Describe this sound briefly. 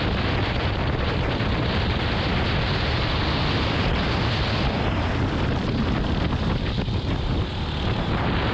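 Racing go-kart engine running continuously, steady and loud with no pauses.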